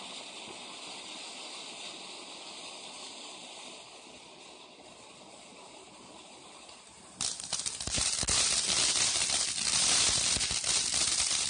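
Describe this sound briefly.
Flutterby ground fountain firework burning.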